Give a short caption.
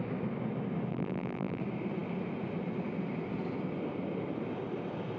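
Airbus A319's CFM56 turbofan engines running at taxi power: a steady, loud jet rumble.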